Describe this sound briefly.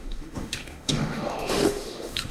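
A person slurping spoonfuls of hot beef hangover soup and chewing, loud close-up mouth sounds that come in several irregular bouts.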